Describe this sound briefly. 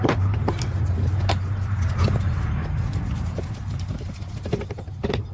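Hand reassembly of a Briggs & Stratton push-mower engine: scattered clicks and knocks of plastic and metal parts being fitted.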